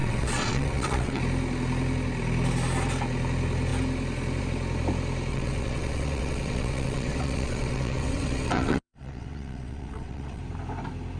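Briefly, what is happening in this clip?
Diesel engines of earthmoving machinery running steadily under work, with a few sharp knocks and clanks.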